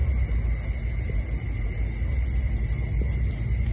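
Steady chorus of night insects, a continuous high-pitched trilling at several pitches at once, over a low rumble.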